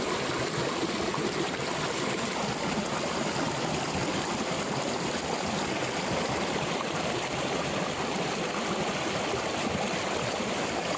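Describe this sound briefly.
Shallow stream rushing and splashing over rocks, a loud, steady water noise.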